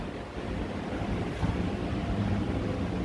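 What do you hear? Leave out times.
Steady rushing background noise with no clear events in it.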